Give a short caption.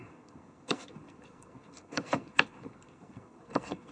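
Knife chopping on a cutting board.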